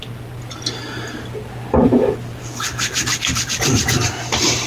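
A soft knock, then palms rubbing briskly together about a dozen times, working Clubman Gents Gin aftershave over the hands to apply it to a freshly shaved face.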